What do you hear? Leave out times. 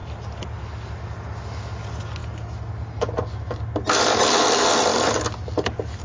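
Plastic battery box being fitted and handled, with scattered clicks and knocks.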